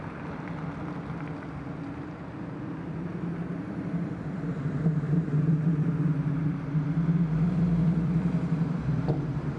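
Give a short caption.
Street traffic.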